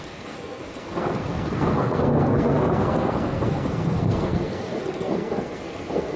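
A rumble of thunder swells about a second in, is loudest a second or so later, then rolls away slowly, over a steady hiss of rain.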